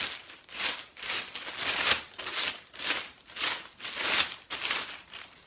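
Clear plastic wrapping crinkling as it is worked off a new fishing rod by hand, a run of short rustles about two a second that thins out near the end.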